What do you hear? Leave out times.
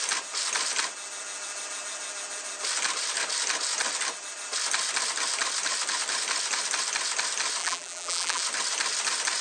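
Teletype FRXD reperforator/transmitter running: a steady, rapid mechanical clatter from the typing reperforator's punch and the walking-head tape reader, broken by several short pauses.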